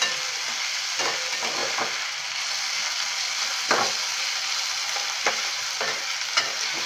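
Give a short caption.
Chopped onion and tomato sizzling in oil in a pan, with a steel spatula stirring and scraping through them.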